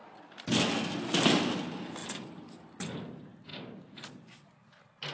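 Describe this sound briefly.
Kick scooter dropping in and riding down a skatepark ramp.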